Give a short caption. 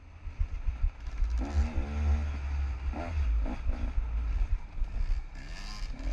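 KTM 300 two-stroke dirt bike engine being ridden hard on a woods trail, its revs climbing and falling again and again.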